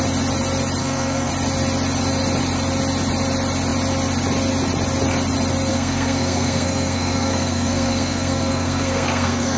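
Steady low hum of a ship's machinery running on deck, made up of several constant low tones that do not change in pitch or level.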